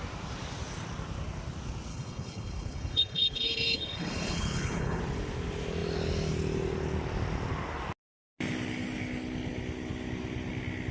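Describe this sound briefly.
Road traffic: heavy trucks and other vehicles driving past, their engine sound swelling and fading one after another.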